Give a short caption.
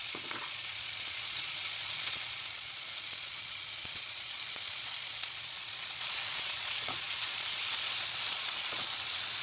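Ground beef sizzling as it fries in hot oil with garlic and chili in a nonstick pan, stirred with a spatula.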